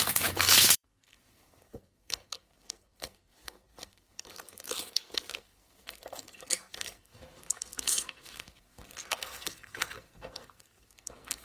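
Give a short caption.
Hands stretching, squeezing and pressing slime, making crackling, crinkling and popping sounds.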